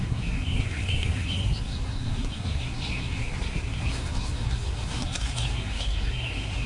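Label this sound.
birds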